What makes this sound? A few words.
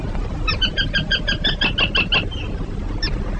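bird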